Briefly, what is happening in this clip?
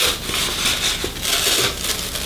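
Plastic film being peeled slowly off a piece of carton board by hand, giving many small, irregular crackles and tearing sounds as the film and paper separate.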